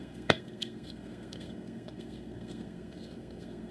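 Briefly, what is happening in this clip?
Spatula scraping and tapping against a ceramic bowl as stir-fried vegetables are pushed out into a pan of sauce: a few light scrapes and clicks.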